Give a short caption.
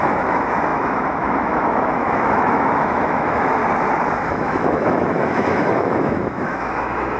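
Wind rushing over a bicycle-mounted camera's microphone while riding on the road.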